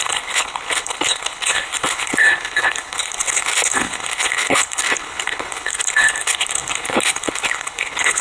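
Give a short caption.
Young cat chewing a raw chicken back: quick, irregular crunches and clicks of teeth on bone and cartilage.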